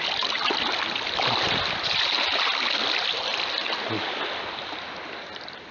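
Shallow seawater splashing and sloshing around hands as a freshly caught fish is cut and rinsed, in uneven bursts that die away toward the end.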